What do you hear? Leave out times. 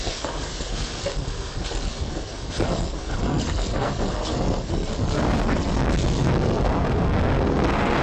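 Strasburg Rail Road train running along, loud and steady, heavily buffeted by wind on the microphone.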